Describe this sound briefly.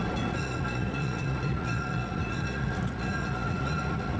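Train at close range: a locomotive's engine drone runs steadily.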